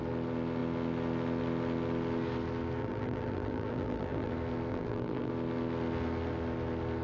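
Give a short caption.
Engine and propeller of a powered paraglider running steadily in flight, a constant drone.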